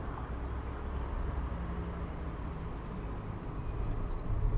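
Outdoor ambience: a steady low rumble with a faint hiss above it and no clear single event.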